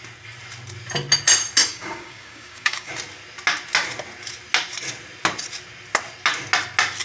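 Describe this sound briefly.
Hard objects clinking and clattering as they are handled, in quick irregular runs of sharp knocks with short pauses between.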